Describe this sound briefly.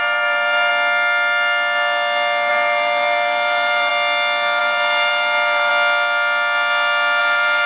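Federal Signal 3T22 omni-directional three-tone outdoor warning siren sounding its steady alert signal.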